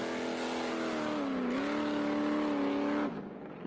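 Off-road buggy engine running hard at high revs over loud gravel and tyre noise, the revs dipping briefly about halfway through and climbing back. The sound cuts off suddenly about three quarters of the way in, leaving a much quieter background.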